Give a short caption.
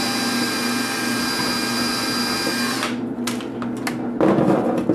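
Clicks and knocks of the ASUS K40IN laptop's plastic case being handled.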